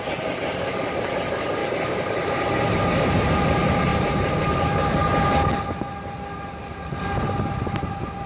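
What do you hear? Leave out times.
Diesel freight train passing with its locomotive horn sounding a long, held chord over the rumble of the train.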